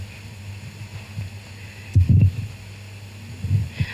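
Handling noise from a handheld microphone being passed from one presenter to another: a loud low thump about two seconds in and a smaller one near the end, over a faint steady low hum.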